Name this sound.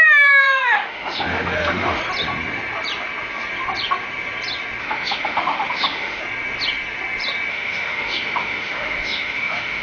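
rooster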